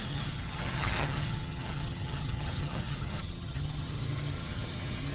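Small motorcycle engine running, a low drone that grows louder about half a second in.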